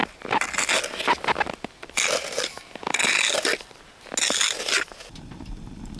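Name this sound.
snow crunching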